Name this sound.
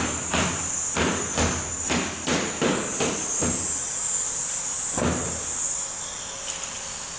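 window frame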